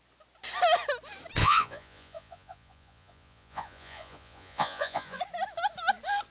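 Nonverbal human vocal sounds: a strained cry, then a single loud cough about one and a half seconds in, and near the end a quick run of short, high-pitched cries.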